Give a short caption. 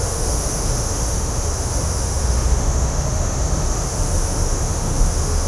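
Wind rumbling on the microphone under a steady, high-pitched insect chorus.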